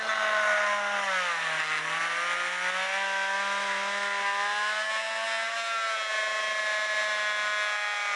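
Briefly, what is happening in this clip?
Master Mechanic oscillating multi-tool running steadily, its blade vibrating against the glued edge of a wooden cuckoo clock's bellows.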